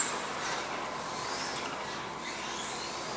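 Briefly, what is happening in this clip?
Electric motor and drivetrain of a radio-controlled touring car running on a track, with a high whine that climbs in pitch as the car accelerates and falls away again, several times.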